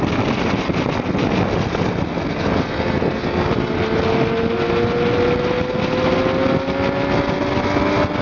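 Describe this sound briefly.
Triumph Daytona 675's inline-three engine pulling hard on track under heavy wind rush from riding at speed.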